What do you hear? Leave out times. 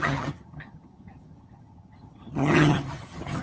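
A Shiba Inu digging and pawing at a fleece blanket in a padded fabric dog bed.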